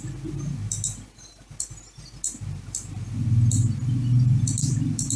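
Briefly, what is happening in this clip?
Computer mouse clicks, a dozen or so sharp separate clicks.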